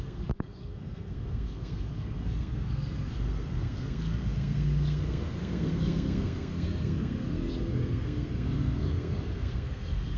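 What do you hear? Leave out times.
Outdoor background.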